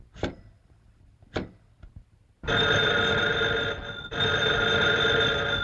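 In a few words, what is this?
telephone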